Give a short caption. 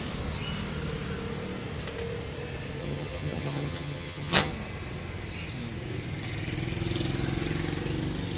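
Street traffic of motor scooters and cars running steadily.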